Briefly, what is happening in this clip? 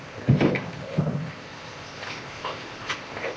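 Doosan crawler excavator's diesel engine running as the machine travels on its steel tracks over a rocky riverbed, with a clattering of track links.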